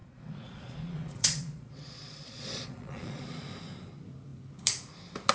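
Pet nail clippers snipping through a small dog's claws: three sharp clicks, one about a second in and two close together near the end.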